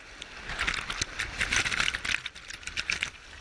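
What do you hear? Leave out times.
Breaking surf rushing and splashing around a bodyboard as it is carried in on a wave, with water hitting the camera.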